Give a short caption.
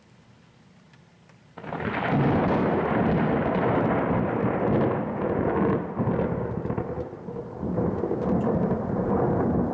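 Thunder from a nearby cloud-to-ground lightning strike.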